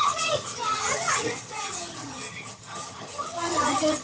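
Children's voices chattering quietly, high pitches rising and falling, with one long falling vocal glide about two seconds in.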